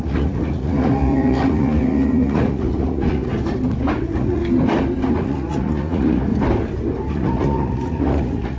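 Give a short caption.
Beef cows in a sale-yard pen mooing again and again, several long calls, some overlapping, with a couple of sharp knocks over a steady low background noise.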